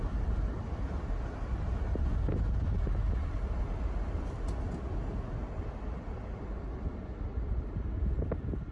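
Road and wind noise in a moving Tesla electric car: a steady low rumble of tyres and rushing air, with a few short knocks about two and a half seconds in and twice near the end.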